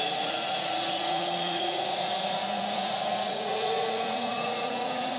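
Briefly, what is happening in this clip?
Chinese VFD-driven router spindle spinning up slowly after a restart.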